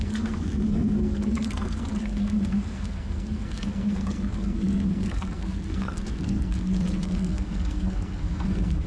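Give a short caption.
The low engine drone of a passing boat, its pitch slowly falling over the whole stretch, over a steady low rumble, with water lapping and splashing now and then.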